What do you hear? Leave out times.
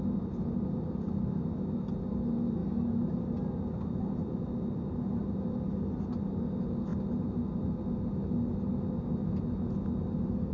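Steady engine hum and cabin noise inside a jet airliner on the ground, an even low drone with no change in pitch.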